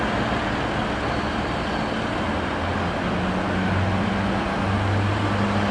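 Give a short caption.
Diesel multiple-unit trains running through the station over a steady background rumble.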